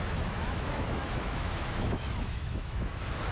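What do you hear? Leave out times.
Sea waves washing onto a beach.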